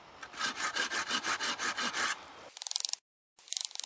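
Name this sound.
hand saw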